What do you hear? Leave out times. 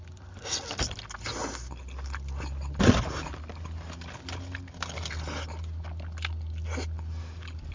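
Close-up wet chewing and slurping of chewy Korean rice cakes (tteokbokki) coated in sauce and stretchy melted cheese, with short smacks and clicks of the mouth.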